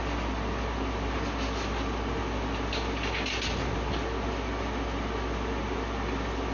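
Steady low background hum, with a few light clicks and rustles about three to four seconds in.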